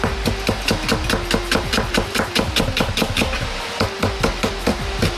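Chinese cleaver slicing an onion on a plastic cutting board: quick, even knocks of the blade on the board, about five a second. The knocks pause briefly about three seconds in, then a few more strokes follow.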